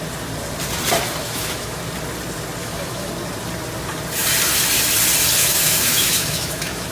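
A kitchen tap runs for about two seconds, midway through, after a single light click near the start.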